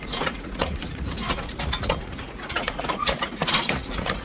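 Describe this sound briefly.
Metal harness and hitch gear clinking and rattling continuously as a team of two draft horses walks, pulling logs, with many irregular clicks and short high metallic pings.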